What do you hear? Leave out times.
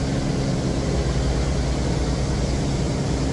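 The four Wright R-3350 radial engines of the B-29 Superfortress 'Doc' droning at climb power, heard inside the cabin.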